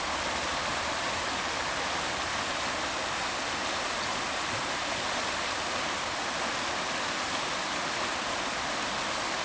Schwäbisch Gmünd, Deutschland - Rems
The river "Rems" at noon on a rainy spring day.